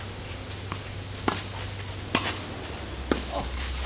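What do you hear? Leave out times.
Tennis balls struck by rackets and bouncing on a hard court during a long doubles rally.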